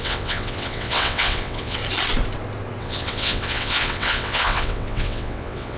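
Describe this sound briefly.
A foil trading-card pack wrapper being torn open and crinkled by hand.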